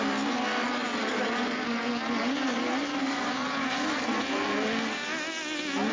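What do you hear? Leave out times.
Several 1600 cc autocross sprint buggies racing together on a dirt track, their engines revving up and down as they accelerate and back off, several engine notes overlapping throughout.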